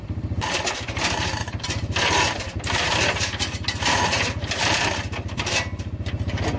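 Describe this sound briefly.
Four-wheeler's small engine running steadily, its level rising and falling as it pushes the truck back, with metal scraping and clunks from the engine being worked out of the bay.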